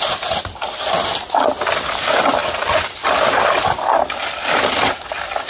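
A plastic berry picker combing through bilberry bushes: a series of short, irregular rustling swishes as its teeth strip berries and leaves from the shrubs.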